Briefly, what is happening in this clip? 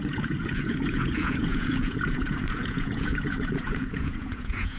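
A scuba diver's regulator breathing, recorded underwater.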